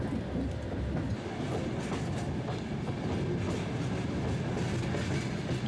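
Long-distance passenger train running, heard from on board: a steady low rumble of the wheels on the rails with faint scattered clicks.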